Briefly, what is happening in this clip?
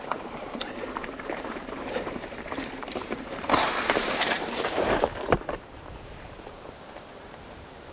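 Mountain bike tyres rolling and rattling over a rocky dirt singletrack.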